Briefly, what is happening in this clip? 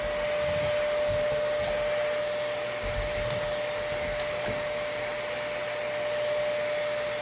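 Vacuum cleaner running steadily with a constant whine.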